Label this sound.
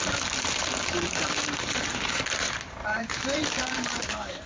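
plastic bag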